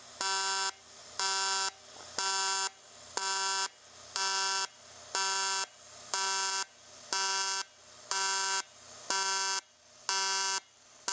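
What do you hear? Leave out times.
AC TIG welding arc on aluminum sheet, buzzing at a pitch set by its 200 Hz AC frequency.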